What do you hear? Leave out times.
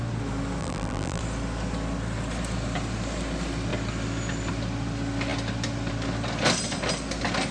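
Compact hydraulic excavator's diesel engine running steadily under load as the boom and bucket work.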